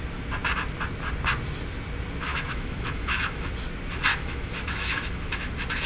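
Felt-tip marker writing on paper: a run of faint, short, scratchy strokes.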